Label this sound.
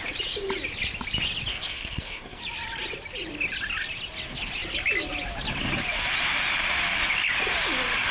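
pigeon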